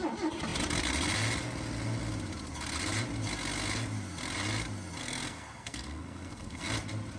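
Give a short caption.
A 1980 Ford 300 inline-six engine catches and runs on carb cleaner sprayed into the carburettor, its revs rising and falling over and over as the spray is fed. It is a long-dormant engine running rough but healthy; a faint ticking is heard, which the owner takes for a small exhaust leak or valve-train noise coming back through the carb.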